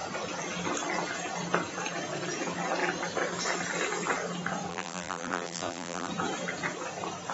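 Dhokla cutlets deep-frying in hot oil in a kadai: a steady sizzle broken by many small crackles and pops.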